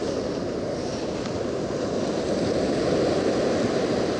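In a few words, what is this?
ocean surf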